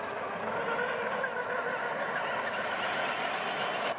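Radio-controlled racing hydroplane running flat out across the water, a steady, loud engine note with wavering pitch over spray noise. The sound changes abruptly near the end, as its high hiss drops away.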